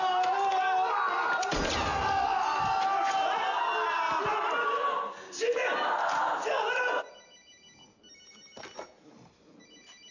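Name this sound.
telephone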